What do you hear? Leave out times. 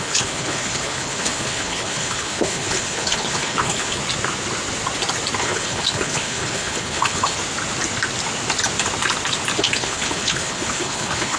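European badger eating chips: irregular quick clicks of chewing and biting at close range, over a steady hiss.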